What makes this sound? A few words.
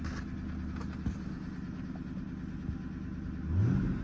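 car engine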